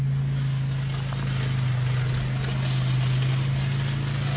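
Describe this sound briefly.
2018 Polaris Sportsman 570 ATV's single-cylinder engine running steadily, its pitch stepping up and down a few times with the throttle, as its Boss V-XT V-plow pushes and scrapes snow along a sidewalk.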